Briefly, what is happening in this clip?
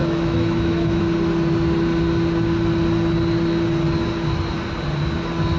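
Steady hum from a powered-up Haas VF-2SS CNC vertical machining center at idle, not cutting: even fan-like noise with a couple of low steady tones.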